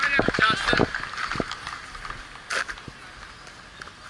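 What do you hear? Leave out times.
Players' shouted calls on a cricket field, picked up on an umpire's body-worn camera microphone.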